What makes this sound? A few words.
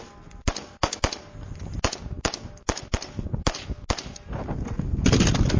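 gunfire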